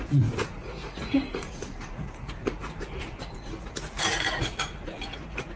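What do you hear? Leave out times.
Close-miked eating sounds: chewing and slurping hot pot food off bamboo skewers, with skewers and chopsticks clicking against bowls and plates.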